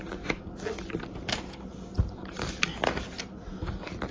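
Glossy pages of a store sales circular being turned and handled: paper rustling with several short, sharp crackles.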